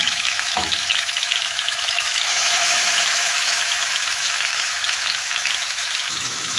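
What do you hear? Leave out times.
Masala-marinated pomfret shallow-frying in hot coconut oil in a nonstick pan, with a steady sizzle.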